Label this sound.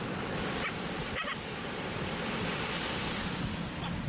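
dog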